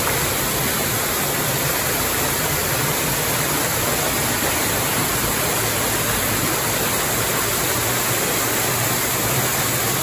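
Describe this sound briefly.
Steady rush of a waterfall and stream pouring into a rock-walled canyon pool, an even, unbroken noise with no changes.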